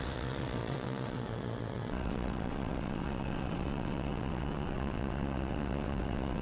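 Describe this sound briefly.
Paramotor engine running steadily in flight, close and loud.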